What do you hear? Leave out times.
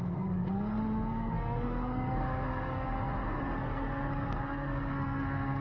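Dirt-track race car's engine running hard at racing speed, heard from inside the cockpit. Its pitch falls off and climbs back up again and again as the car slows into each turn and accelerates down the straights.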